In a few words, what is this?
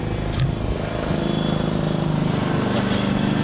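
lawn mower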